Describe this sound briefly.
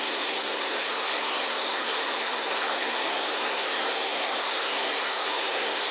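Freight train of tank wagons passing at speed.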